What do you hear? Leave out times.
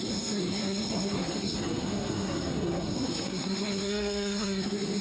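Multirotor drone's electric motors and propellers heard from on board.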